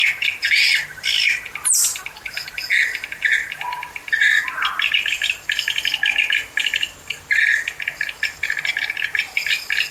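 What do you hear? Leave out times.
Swiftlets twittering: a dense stream of rapid, high chirps.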